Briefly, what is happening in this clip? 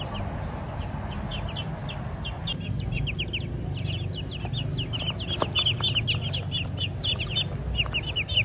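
A group of ducklings peeping in rapid, high-pitched trains of short calls.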